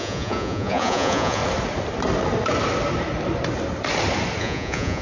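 Badminton rackets striking a shuttlecock during a rally: about half a dozen sharp, irregular hits, the loudest about half a second in, echoing in a large hall.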